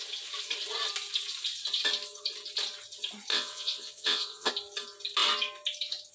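Chopped shallots and garlic frying in a hot steel wok, a steady sizzle. From about two seconds in, a metal spatula scrapes and knocks against the wok several times, each stroke leaving a short metallic ring.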